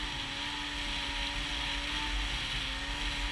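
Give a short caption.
Yamaha SX Viper 700 triple two-stroke snowmobile engine running at a steady cruise, its pitch wavering gently up and down with small throttle changes, over a steady rushing noise.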